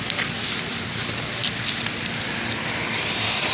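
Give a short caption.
Steady outdoor background noise with a low hum, broken by a few sharp clicks.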